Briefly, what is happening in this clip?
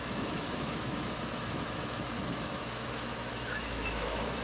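Claas Tucano 320 combine harvester's engine running.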